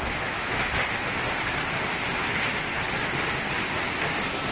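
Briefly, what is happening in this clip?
Heavy water pouring down and splashing onto a flooded concrete floor, a loud, steady rush like torrential rain.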